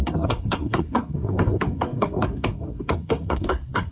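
Wide metal scraper blade striking and scraping rotten, water-soaked plywood decking in quick repeated strokes, about four or five a second.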